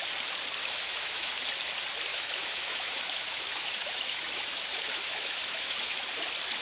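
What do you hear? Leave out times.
Shallow river riffle running over stones, a steady rush of water.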